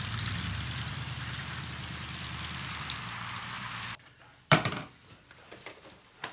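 Pickup truck driving away on a gravel lane, its engine hum and tyre crunch slowly fading, cut off suddenly about three and a half seconds in. A moment later comes a single sharp knock, then a few light clicks and handling sounds at a kitchen counter.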